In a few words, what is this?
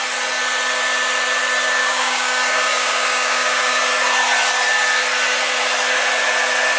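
hair dryer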